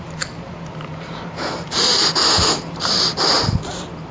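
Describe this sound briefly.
A man breathing hard and forcefully through a set of barbell preacher curls.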